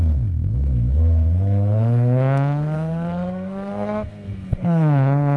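Mazda Miata's four-cylinder engine driven hard in an autocross run. The revs fall and rise twice, then climb steadily for about three seconds, drop suddenly, and climb again before levelling off.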